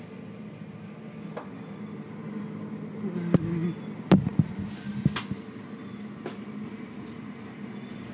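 Automatic car wash machinery running with a steady hum, with a few sharp knocks between about three and five seconds in.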